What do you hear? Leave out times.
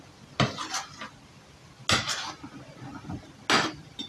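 Metal spoon clinking against a stainless steel pot while stirring nectarines in boiling syrup.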